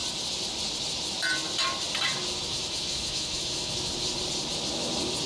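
Eating utensils clinking three times in quick succession, like a spoon striking a bowl, about one to two seconds in, over a steady high hiss of insects.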